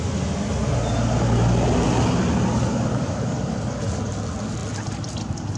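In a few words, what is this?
vehicle engine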